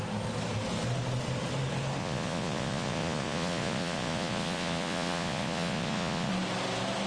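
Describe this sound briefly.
Supercharged engine of a Super Modified two-wheel-drive pulling truck running at a fast idle under light throttle, its pitch stepping up and down.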